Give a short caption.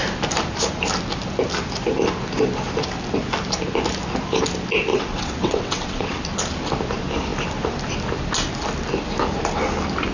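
Close-miked eating: chewing and biting into rice and crispy fried chicken coated in crushed chillies, with many short, sharp crunches and mouth clicks.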